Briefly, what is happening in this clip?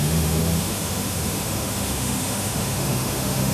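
DE450 vacuum sealer's pump running with a steady hum while it draws the air out of a plastic bag before sealing.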